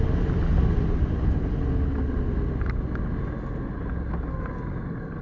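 Motorcycle slowing down: engine and wind noise fade steadily, and the engine note falls, as the bike rolls off for a roundabout.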